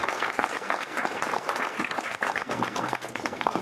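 Audience applauding, dense clapping that dies away near the end.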